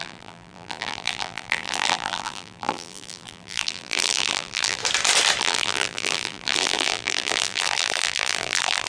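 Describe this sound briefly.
Pop Mart blind-box packaging being handled and opened by hand, crinkling and tearing in irregular bursts.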